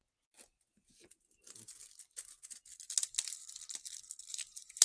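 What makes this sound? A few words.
plastic packaging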